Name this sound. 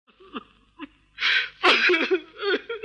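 man crying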